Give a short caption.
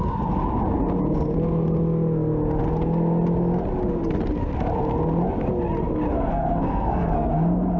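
A drift car's engine under power.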